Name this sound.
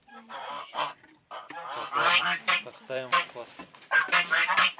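goose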